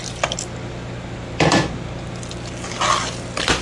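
Warm milk poured into a pan of boiled potatoes, then a hand potato masher working them, with soft wet squishes. A single sharp knock comes a little under two seconds in, with a few light clicks, over a faint steady hum.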